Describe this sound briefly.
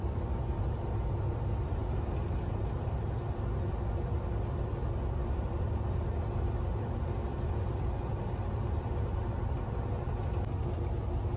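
Volvo 18-wheeler semi-truck cruising at highway speed, heard from inside the cab: a steady low engine and road drone with a faint steady whine over it.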